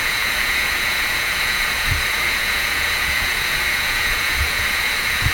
opening the valve of a steam cleaner. the smoothness of the escaping steam sounds fantastic. i really like the soothing quality of it. the sound is velvet and comforting but the steam is scalding and rough. in the second part of the recording the creaking sound of the tarnished thread of the valve.
Poznań, Poland, 26 January